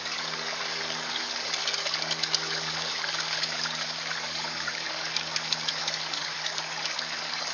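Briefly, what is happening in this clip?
Water trickling and running steadily in a garden pond, with a faint steady low hum underneath.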